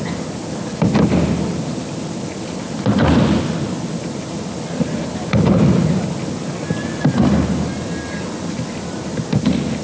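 Aikido partners being thrown and taking breakfalls on tatami mats: five heavy slapping thuds about two seconds apart, each trailing off briefly.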